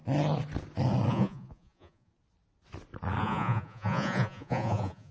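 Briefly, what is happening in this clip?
A dog snarling and growling aggressively in rapid, irregular bursts, like an attacking dog.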